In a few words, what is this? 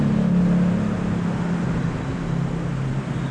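vehicle engine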